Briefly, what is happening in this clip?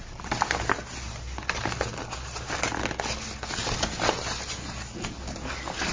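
Brown kraft-paper mailer bag crinkling and rustling irregularly as it is opened and a pair of jeans is pulled out of it.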